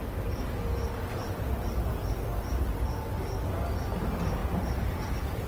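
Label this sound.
insect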